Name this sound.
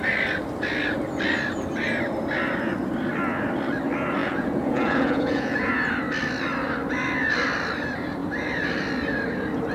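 birds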